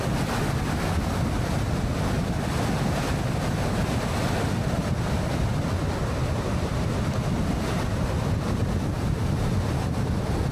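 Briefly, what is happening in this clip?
Steady wind and road noise of a car driving at speed, a low rumble with wind buffeting the microphone.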